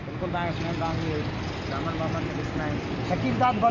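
Men's voices talking over steady street traffic noise.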